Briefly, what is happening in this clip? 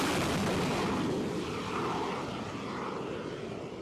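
Jet aircraft engine noise in several clips spliced together.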